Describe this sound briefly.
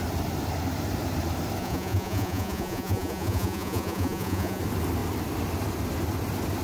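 Malkit 997 combine harvester running while cutting wheat: a steady, loud engine and threshing-machinery drone with a low hum underneath.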